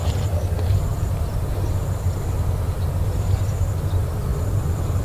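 Outdoor ambience: a steady low rumble with an insect trilling high and thin in short spells, and a couple of faint clicks near the start.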